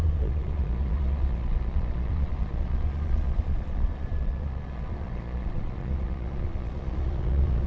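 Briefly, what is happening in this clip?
Scania truck's diesel engine and tyres on a wet road, heard inside the cab.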